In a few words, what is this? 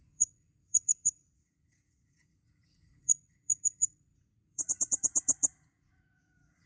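parrot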